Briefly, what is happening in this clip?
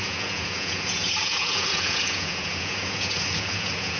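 Watery masala heating in a steel kadai on a gas burner: a steady liquid hiss and bubbling.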